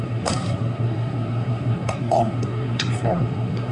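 A few light clinks of a metal spoon against a ceramic plate and a metal mixing bowl as couscous salad is spooned out, over a steady low hum.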